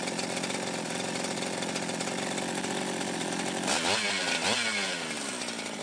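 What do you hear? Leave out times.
Freshly rebuilt Jonsered two-stroke chainsaw running steadily just off idle after a carburettor mixture adjustment.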